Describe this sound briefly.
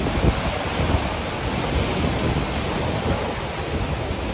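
Sea waves breaking and washing around a rocky outcrop, with wind buffeting the microphone: a steady rush of noise.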